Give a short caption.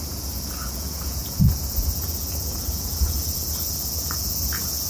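A chorus of cicadas singing steadily.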